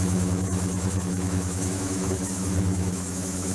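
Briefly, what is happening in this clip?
Ultrasonic tank running: a steady electrical hum made of several even tones, with a bright hiss high above it. The sound sets in a moment in.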